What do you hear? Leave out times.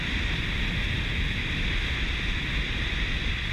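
Wind rushing over the microphone of a riding Kawasaki Ninja motorcycle, a loud steady roar that buries the engine.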